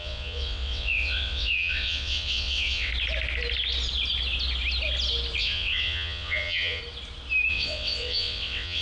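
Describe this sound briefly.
A chorus of songbirds singing with many overlapping chirps and trills.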